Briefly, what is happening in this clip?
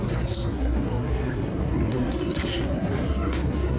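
Kitten meowing faintly while its head is stuck in a metal pipe, with a few sharp metal clicks as tools knock against the pipe.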